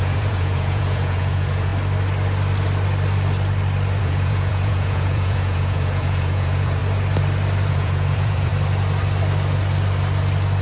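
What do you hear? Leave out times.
Boat engine running steadily at cruise, a constant low drone, with the hiss of water moving past the hull.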